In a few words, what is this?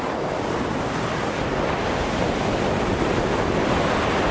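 wind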